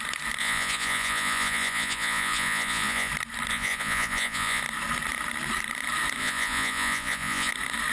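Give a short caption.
Modified production speedway car's engine heard from inside the cockpit.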